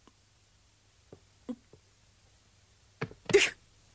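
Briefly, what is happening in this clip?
A boy crying: a few short sniffs and catching breaths.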